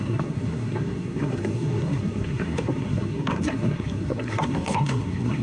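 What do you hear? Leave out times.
Steady low wind and water noise around a small wooden boat on open water, with a few light knocks and clicks against the hull.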